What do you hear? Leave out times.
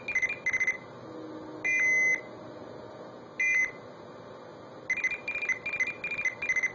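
Arduino blue box playing a stored CCITT No. 4 (SS4) signalling sequence through an old telephone earpiece.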